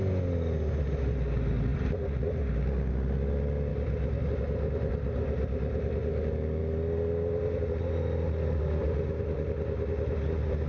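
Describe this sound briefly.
Honda CBR1000RR Fireblade's inline-four engine with a Yoshimura exhaust.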